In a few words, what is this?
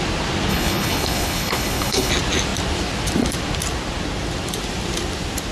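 circlip pliers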